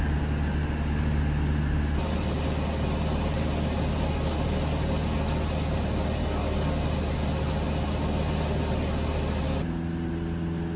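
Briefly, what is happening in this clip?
Cessna 152's four-cylinder Lycoming engine and propeller droning steadily in flight, heard from inside the cabin.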